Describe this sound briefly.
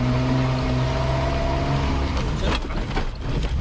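Mitsubishi Pajero's engine working hard off-road, heard from inside the cab.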